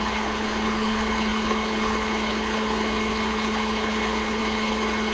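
KitchenAid tilt-head stand mixer running at a steady speed, its motor humming at one even pitch as the beater creams softened butter and sugar in the steel bowl.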